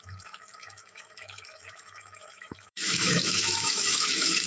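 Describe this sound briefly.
A faint steady hiss.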